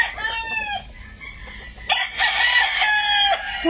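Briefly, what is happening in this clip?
Several gamefowl roosters crowing again and again, some far off and some close, with the calls overlapping.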